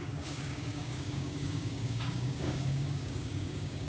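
Motor vehicle engine running as a low, steady rumble that grows louder about halfway through, then eases slightly.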